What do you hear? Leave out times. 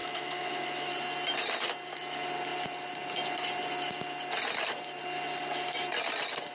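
Wooden spoon stirring roasting coffee beans in a dry metal pan.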